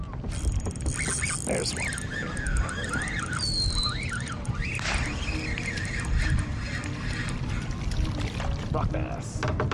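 A spinning reel being cranked fast to bring in a hooked small bass, with splashing as the fish comes up out of the water near the end. A high, wavering squeal runs through the first half.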